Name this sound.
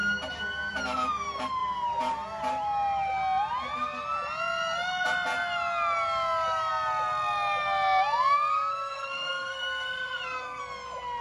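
siren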